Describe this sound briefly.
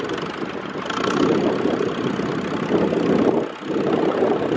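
Vintage farm tractor engines running steadily under ploughing load.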